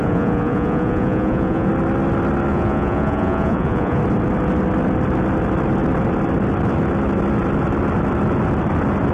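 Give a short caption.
Cruiser motorcycle engine accelerating through the gears, heard from the rider's seat.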